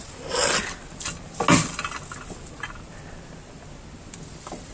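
Grated beetroot sliding off a glass plate into a frying pan: faint soft rustling, with one light knock about one and a half seconds in.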